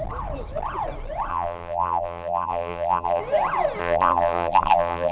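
An approaching ambulance's siren, rising and falling in pitch nearly twice a second and growing louder. A sudden loud noise cuts in just before the end.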